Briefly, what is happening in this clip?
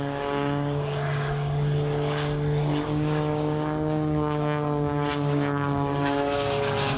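Single-engine aerobatic propeller plane (MXS-RH) flying a display, its engine and propeller droning steadily.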